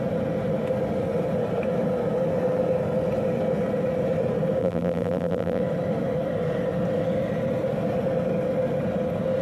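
Propane jet burner running steadily under a large pot of seasoning water at a full rolling boil, a constant rushing noise with a steady hum in it.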